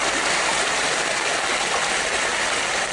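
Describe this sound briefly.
Steady rushing of water in rainy, flooded conditions, with a low rumble underneath.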